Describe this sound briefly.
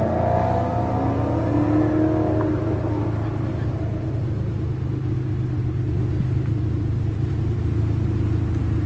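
Sports car engines revving as cars pull away.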